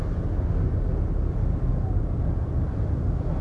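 Steady low rumble of a ferry under way, heard from on board, with faint distant voices.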